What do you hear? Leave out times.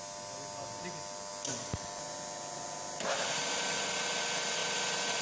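Huron MU5 knee-type milling machine running, its spindle gearbox giving a steady whine.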